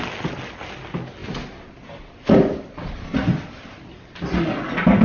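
Unpacking noises from a cardboard shipping box and a plastic-wrapped memory foam pillow: rustling and light knocks, a sharp thud a little under two and a half seconds in, and another cluster of knocks about four and a half seconds in.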